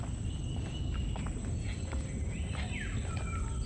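Several wild birds calling: short whistled notes and a few quick falling calls, over a steady high-pitched insect drone.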